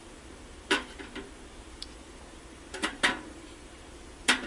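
Folding pocket knives being handled and set down in a small tool box's top tray: sharp clicks in three pairs, about a second in, about three seconds in and near the end.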